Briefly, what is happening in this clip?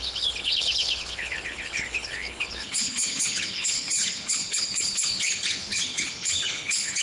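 A small bird chirping in quick trilled phrases.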